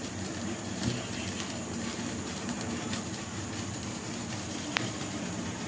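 Egg frying in a wok on a gas hob: a steady hiss from the frying and the burner flame, with one sharp tick about five seconds in.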